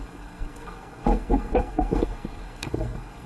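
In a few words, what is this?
footsteps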